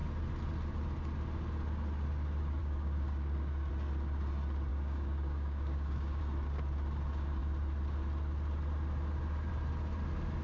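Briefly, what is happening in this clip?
Rotax 912ULS flat-four engine of a Zenith STOL CH 701 light aircraft running steadily at low power while the plane taxis, its propeller turning: an even, deep drone.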